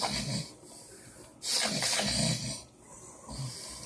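A man's heavy, rasping, snore-like breathing as he lies unconscious after a full-blown seizure, three slow noisy breaths about a second and a half apart, the middle one loudest. This is stertorous breathing typical of the postictal phase.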